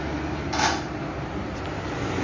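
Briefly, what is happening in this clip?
Road traffic going by: motorbikes and other motor vehicles passing one after another, the sound swelling and fading with each pass.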